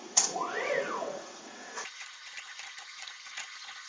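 A click, then the CNC router's stepper motors whining through a short move, the pitch rising and then falling as the axis speeds up and slows down. After that, only faint scattered ticking.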